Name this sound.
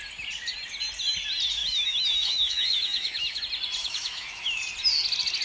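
songbird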